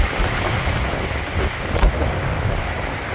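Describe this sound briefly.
Sea waves surging and washing against a rocky shore, with wind buffeting the microphone.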